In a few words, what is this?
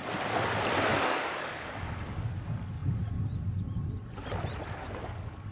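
ocean waves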